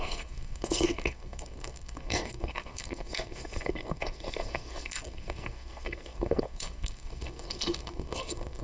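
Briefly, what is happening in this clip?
Close-miked eating sounds of a person chewing and biting into a sauced buffalo chicken wing, pulling the meat off the bone, with many short, irregular wet clicks from the mouth.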